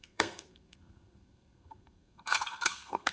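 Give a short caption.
Hands handling small plastic containers and trinkets over a bowl of slime: scattered clicks, taps and crinkles with quiet gaps between.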